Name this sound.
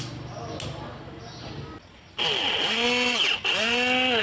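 switch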